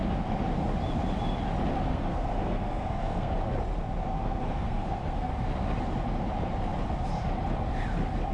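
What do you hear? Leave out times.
Steady rushing noise of riding a bicycle beside a busy road: wind on the microphone mixed with the hum of passing car traffic.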